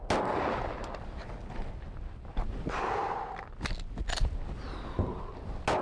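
Pistol shots fired outdoors, each a sharp crack with a short echo, the loudest about half a second in and near the end. Smaller sharp clicks and knocks come between them, typical of handling the pistol.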